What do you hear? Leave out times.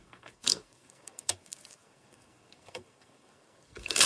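Crunchy clear slime being pressed and squeezed by hand, giving dense runs of sharp crackling pops.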